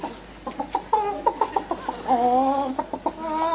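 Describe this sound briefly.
Human voices imitating chickens, clucking back and forth in place of words: a quick run of short clucks.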